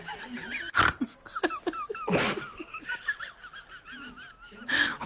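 Laughter, wavering and continuous, broken by sudden loud noisy bursts about a second in, around two and a half seconds in, and near the end.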